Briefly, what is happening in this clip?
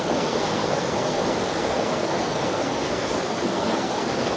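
Water pouring over and through the wooden gates of a canal lock into the chamber: a steady rushing.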